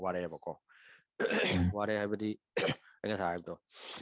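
Speech, interrupted about one and a half seconds in by a loud, rough throat clearing.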